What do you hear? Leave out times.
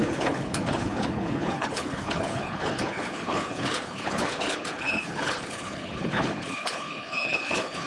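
Narrow-gauge passenger car rolling through a rail yard: steel wheels clicking over rail joints and the car rattling.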